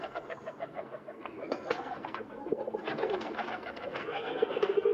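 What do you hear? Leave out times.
Southern crowned pigeons cooing: repeated low, falling coos over a busy background of short clicks.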